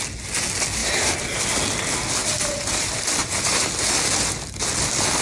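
Tissue paper rustling and crinkling as a wrapped package is unwrapped by hand, with a sharper crackle about halfway through.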